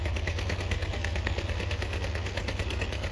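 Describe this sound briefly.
John Deere 4020 tractor's inline six-cylinder engine running steadily under load while pulling a moldboard plow through the soil.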